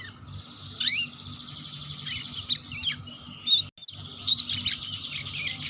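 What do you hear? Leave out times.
Domestic canary singing a fast, rough 'ngeriwik' chatter: a dense stream of quick high chirps and trills, over a faint steady hum.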